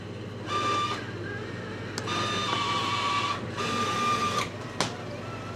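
A small electric mechanism whirring in three short bursts, the middle one longest, with sharp clicks between them.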